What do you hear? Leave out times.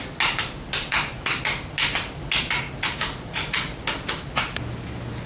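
Ground beef meatball mixture slapped from palm to palm to knock the air out, a sharp slap each time.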